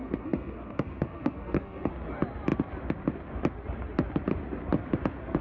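Aerial fireworks bursting overhead: a dense, irregular string of sharp bangs, several a second, over a continuous crackling hiss.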